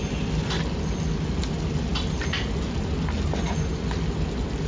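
A spoon turning pieces of fish curry in a wide aluminium pot, with scattered soft scrapes and light crackles from the fish and okra frying in oil and masala, over a steady low hum.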